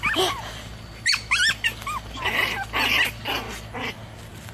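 Small puppies yipping and squeaking in short, high calls as they play, with a quick run of several yips about a second in.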